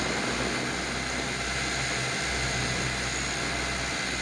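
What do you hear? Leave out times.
Electric motors and propellers of a small remote-control aircraft, heard up close through its onboard camera, powering up for takeoff from the grass.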